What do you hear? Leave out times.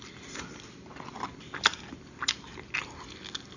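A person chewing food close to the microphone.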